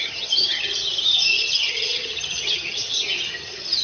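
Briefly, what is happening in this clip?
Many birds chirping and singing at once in a dense, continuous chorus of short high chirps.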